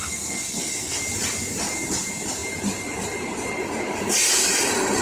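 CSX rock train's loaded hopper cars rolling past, steel wheels clacking over the rail joints. The sound grows louder and hissier about four seconds in.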